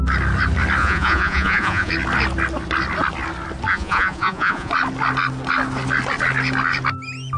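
Mallard ducks quacking in a rapid, continuous series of short calls. Near the end this gives way to ducklings peeping in high, repeated chirps.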